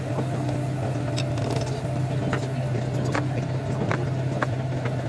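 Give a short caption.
Light clinks of small ceramic sauce dishes and a metal ladle as sauce is ladled out and the dishes are set down, a handful of separate clicks over a steady low hum.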